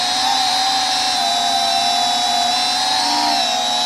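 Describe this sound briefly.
Brushless motors and propellers of a Holybro Kopis 3-inch cinewhoop quadcopter whining in flight.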